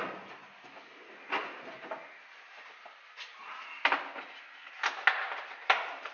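Metal hand tools being picked up and handled on a workbench: a string of irregular knocks and clinks.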